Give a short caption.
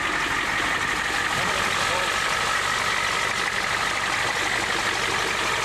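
Ford pickup truck engine idling steadily, cold, just got running again after water was cleared from its fuel.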